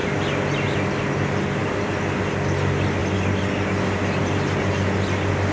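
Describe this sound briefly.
Many herons calling at once from a crowded roosting colony, a dense, continuous chatter of short overlapping calls, over a steady mechanical hum.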